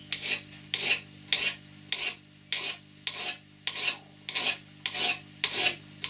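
Hand file rasping across the end of a metal bolt held in a bench vise, filing a hex onto it: even strokes, about two a second.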